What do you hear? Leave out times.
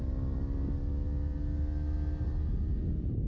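Kawasaki Ninja 400 parallel-twin engine pulling hard.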